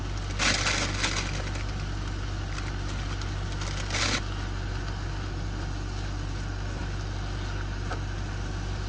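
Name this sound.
plastic bag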